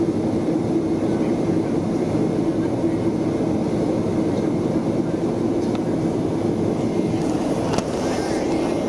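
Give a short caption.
Airplane engine drone heard from inside the cabin, loud and steady, with a constant hum running under it.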